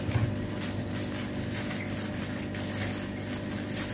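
A small plastic aquarium pump is set down on a wooden tabletop with a soft thump about half a second in, followed by faint small clicks and rustles of plastic fittings being handled, over a steady low hum.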